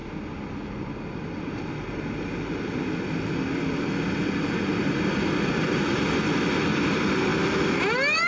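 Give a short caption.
2018 Seagrave Marauder fire engine pulling out.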